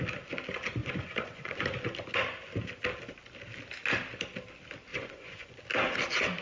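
Multipack of canned sparkling water being torn open and handled: rustling, tearing and clicking, with a few sharp knocks, the loudest about five and a half seconds in.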